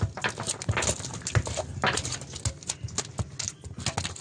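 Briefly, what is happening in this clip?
A large fish flapping on wet wooden boat planks, its body and tail slapping the boards in a quick, irregular run of wet thumps.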